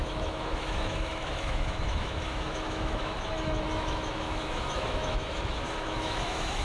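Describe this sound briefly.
Kobelco SK200 hydraulic excavator working, its diesel engine running steadily under load with a steady whine over a low rumble.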